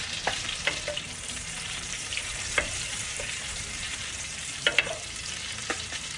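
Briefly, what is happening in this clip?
Butter sizzling and foaming in hot oil in a frying pan.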